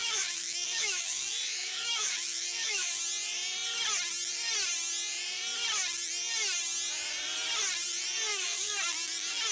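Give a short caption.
High-pitched whine of several F2C team-race control-line model aircraft engines, small 2.5 cc model diesels, running flat out as the planes lap the circle.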